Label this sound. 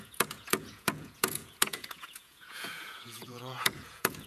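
mallet and chisel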